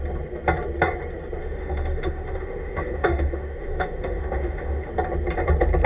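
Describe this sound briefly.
Off-road truck's engine running at low speed as the truck crawls over sand, with frequent irregular rattles and knocks from the body and cage.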